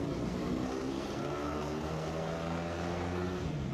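Engines of classic motorcycles running past on the track, one steady engine note dropping in pitch near the end.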